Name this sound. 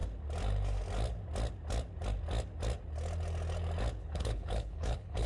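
diesel engine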